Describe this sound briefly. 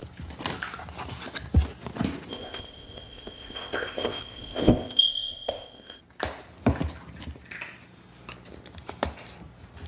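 Handling noise of a product box being unsealed on a wooden table: scattered taps, scrapes and light plastic rustles as the seal is cut with a small razor blade and the box is turned over.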